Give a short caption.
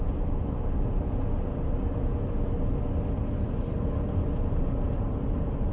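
Road noise heard from inside a moving car's cabin: a steady low rumble of engine and tyres on pavement.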